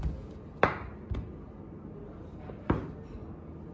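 Large chef's knife cutting down through a block of cheese and knocking on the cutting board: two sharp knocks about two seconds apart, with softer thuds around them.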